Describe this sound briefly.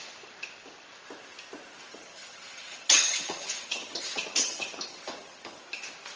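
Whiteboard duster wiping across a whiteboard in a series of quick strokes.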